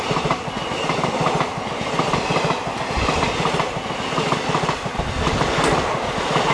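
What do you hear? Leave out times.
A train passing close by at speed.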